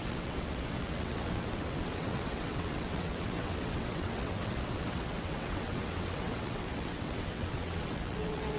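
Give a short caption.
Loud, steady roar of whitewater rapids pouring over a ledge drop.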